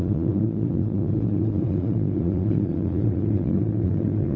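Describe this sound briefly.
A car driving along: a steady low rumble of engine and tyre noise that does not change.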